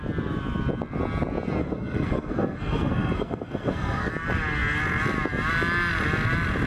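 Radio-controlled model lawnmower airplane flying low, its motor and propeller giving a steady whine that dips and rises in pitch as it passes, climbing higher over the last few seconds. Wind rumbles on the microphone underneath.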